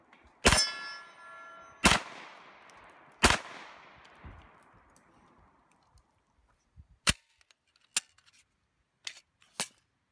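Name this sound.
pistol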